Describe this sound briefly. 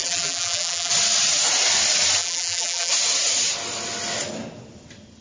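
Cutting torch on a CNC torch table hissing steadily as its gas jet cuts steel plate.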